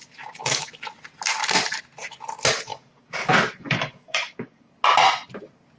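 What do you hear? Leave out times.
Hands opening a box of hockey trading cards: irregular bursts of crinkling and rustling packaging, with clicks and knocks of hard plastic card holders being handled.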